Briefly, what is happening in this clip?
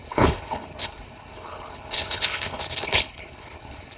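Irregular sharp knocks, snaps and rustles of cassava being dug up, as soil is broken and the roots are pulled free by hand and machete. Insects chirr steadily and high-pitched underneath.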